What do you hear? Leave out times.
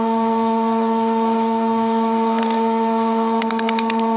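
A steady humming tone with several overtones.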